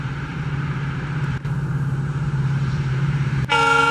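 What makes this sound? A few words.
diesel train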